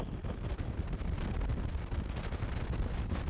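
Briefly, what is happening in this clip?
Wind buffeting the microphone of a speedboat running at towing speed, mixed with the rush of its engine and the churning wake.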